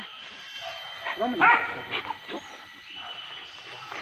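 A man gives one shouted call about one and a half seconds in, with short, fainter barks or yelps from hunting dogs after it.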